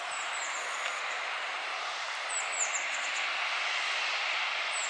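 John Deere 6230 tractor's engine running steadily under load as it pulls a reversible plough through the soil. A small bird sings a short, high phrase of falling notes about every two and a half seconds, three times.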